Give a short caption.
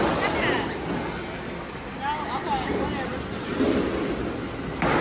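Bowling alley din.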